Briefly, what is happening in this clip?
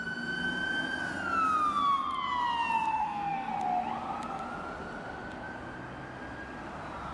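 Emergency vehicle sirens wailing.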